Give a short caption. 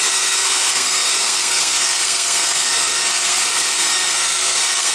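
Cordless drill running steadily as it bores a hole through the boat for battery wires.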